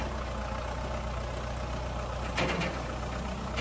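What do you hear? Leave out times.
Kubota M59 tractor loader backhoe's diesel engine running steadily while the front loader bucket is lowered and the tractor moves off over gravel.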